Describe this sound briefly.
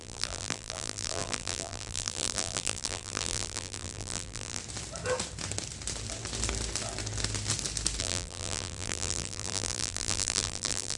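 Open pile of dry brush and garden cuttings burning, crackling steadily with a dense run of tiny snaps and pops.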